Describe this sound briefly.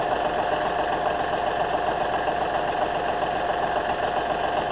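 John Deere 5065E tractor's diesel engine idling steadily.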